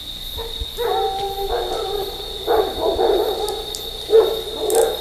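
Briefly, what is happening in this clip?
An unidentified animal calling again and again in short pitched calls, over a steady high-pitched insect trill.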